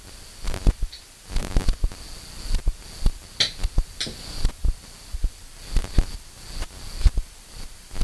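Repeated dull, low thumps, one or two a second, with two short high squeaks about three and a half seconds in.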